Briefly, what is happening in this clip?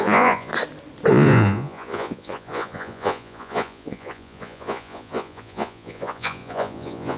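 Close-up mouth sounds of a person biting into a panko-crusted deep-fried old-fashioned cocktail ball and chewing it: a series of crisp crunches and wet chewing clicks.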